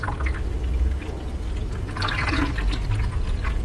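Water pouring slowly from a plastic bottle into the narrow filling port of a jacketed fermenter's cooling jacket, heard as faint drips and trickling with a short gurgle about two seconds in, as the jacket fills.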